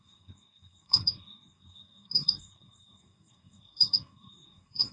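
Crickets chirping: a steady high trill with louder paired chirps coming every second or so.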